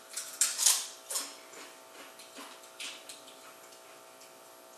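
Crunching of Doritos tortilla chips being bitten and chewed: a few crisp crunches in the first couple of seconds and another about three seconds in, over a faint steady hum.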